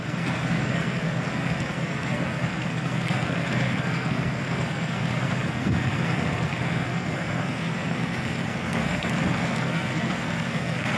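Heavy rain falling steadily, over a low steady hum, with a single brief thump about five and a half seconds in.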